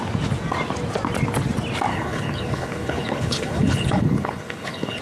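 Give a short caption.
Tennis ball being struck by rackets and bouncing on a hard court during a rally.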